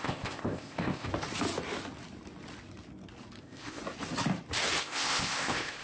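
Cardboard box and packaging rustling and crinkling as a shipping box is opened and its contents lifted out: scattered taps and rustles at first, then a longer, louder stretch of crinkling near the end.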